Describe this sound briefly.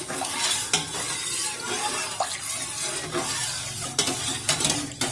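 Metal ladle stirring agar liquid in an aluminium pot, scraping and clinking against the pot's bottom and sides with many sharp clicks over a steady low hum. The liquid is being stirred continuously as it heats so the agar does not stick to the bottom.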